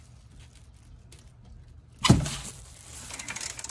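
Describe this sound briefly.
Hand-tool work on a car's rear disc brake: a socket wrench loosening the caliper bracket bolts, with irregular metal clicks and clanks as the tools and bracket are handled.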